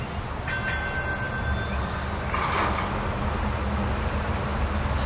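A streetcar running on its rails, a low steady noise that grows louder, with a brief thin steady squeal between about one and two seconds in.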